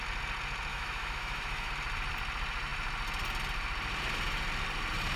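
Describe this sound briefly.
Go-kart engines idling together on the grid, a steady running sound.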